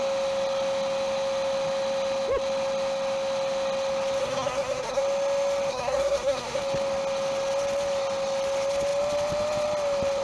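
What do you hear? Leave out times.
Ridgid wet/dry shop vacuum running steadily, a constant motor whine over rushing air as its hose sucks debris out of the car's seat and floor.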